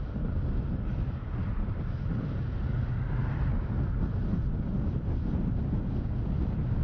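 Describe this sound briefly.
Steady wind rushing over the microphone of a camera on a moving road bicycle, a low even rumble, with a faint steady high tone running underneath.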